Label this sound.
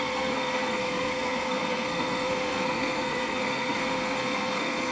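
electric motor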